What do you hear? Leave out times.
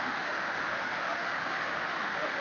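Large banquet audience applauding steadily.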